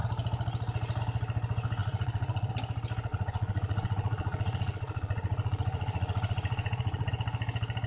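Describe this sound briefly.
Kubota two-wheel hand tractor's single-cylinder diesel engine running steadily under load as it drags a levelling board through a flooded paddy, slowly growing fainter as it moves away.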